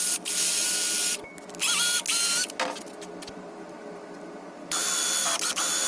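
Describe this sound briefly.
Electric drill motor whining in several short trigger pulls, the pitch stepping up as each run spins up and cutting off abruptly, as the drill spins and bores a small wooden disc.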